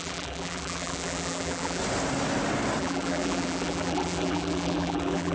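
Tour bus engines running and tyres hissing on wet road as buses drive through a bend, a steady drone with a faint humming tone that comes in about one and a half seconds in. No horn sounds in this stretch.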